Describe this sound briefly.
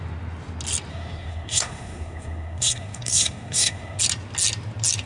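Socket ratchet clicking as it is worked on an exhaust header bolt: a few light clicks and one sharp metal clink.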